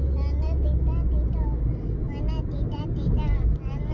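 Steady low rumble of a moving car heard from inside the cabin, with a young girl's soft voice rising and falling over it.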